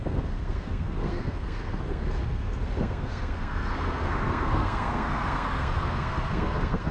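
Wind buffeting the microphone of a handlebar-mounted camera on a moving road bike, a steady low rumble. From about halfway through, a car passing the bike adds a rising and then fading hiss of tyre and engine noise.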